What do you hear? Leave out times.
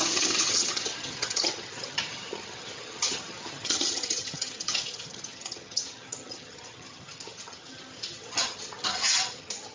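Thick cooked lentil mash poured and scraped from a metal bowl into a large steel pot: sloshing, with scattered knocks of the metal vessels against each other.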